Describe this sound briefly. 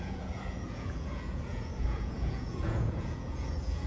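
An OTIS GeN2 gearless lift car travelling upward: a steady low rumble and hum of the ride.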